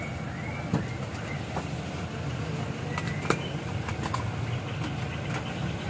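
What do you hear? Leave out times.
Busy background ambience: birds chirping, indistinct voices and scattered light clicks and taps.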